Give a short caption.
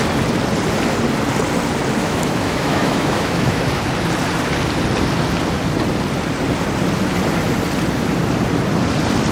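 Steady rushing noise of wind buffeting the microphone over waves and surf, with no distinct engine note standing out.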